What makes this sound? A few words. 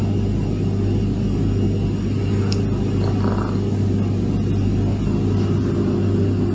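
drone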